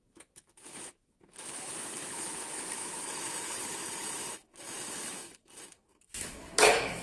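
Sewing machine running as it stitches a seam along a blouse piece and its lining, in short runs: a steady run of about three seconds, then a shorter one. A brief louder sound comes near the end.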